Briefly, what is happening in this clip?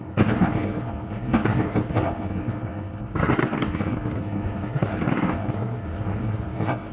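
Aerial fireworks going off in volleys.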